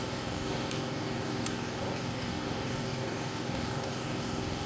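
Lamb stir-frying in a wok over a gas burner, sizzling under a steady motor hum, with a few sharp clicks of the metal spatula against the wok in the first two seconds.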